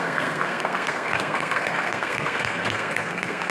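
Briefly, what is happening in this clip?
Audience applauding.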